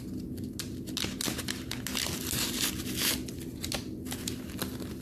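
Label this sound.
tea bag wrapper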